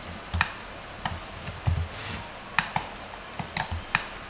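Computer keyboard keys and mouse buttons clicking, several separate sharp clicks at irregular intervals, as Blender shortcut keys are pressed to extrude and place bones.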